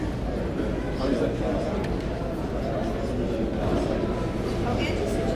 neoscenes: Vancouver airport waiting hall
BC, Canada, 4 February 2007